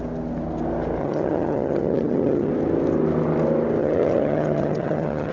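A motor vehicle's engine running in the street, growing louder to a peak about two-thirds of the way through, then easing off slightly.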